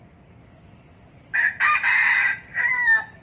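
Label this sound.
junglefowl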